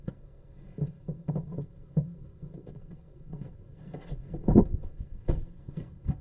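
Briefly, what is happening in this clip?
Reinforced PVC water hose and its metal hose clamp being worked onto a tank fitting by hand.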